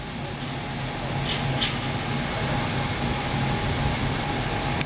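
Car engine idling steadily, with a single short click near the end.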